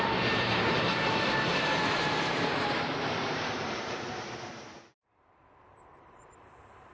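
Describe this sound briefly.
Boeing 747-8F freighter's four GEnx-2B turbofans at takeoff power, a loud rushing roar with steady whining fan tones as the jet passes overhead and climbs away.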